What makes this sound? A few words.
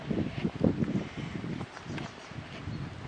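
footsteps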